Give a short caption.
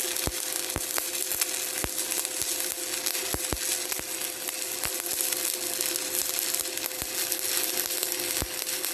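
Shielded metal arc (stick) welding with a 1/8-inch 7018 electrode at about 110 amps, reverse polarity, running a vertical-up cap pass: a continuous crackling arc with frequent sharp pops, over a steady tone.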